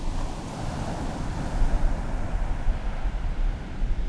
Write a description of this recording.
Sound of the waves, Zoom H4n+ Rode NT4